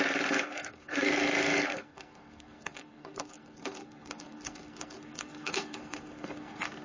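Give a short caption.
Sewing machine stitching in about ten short bursts, stopping and starting.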